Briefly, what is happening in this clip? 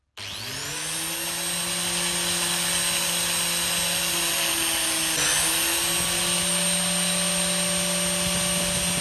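Small electric power tool motor running at a steady speed with a high whine.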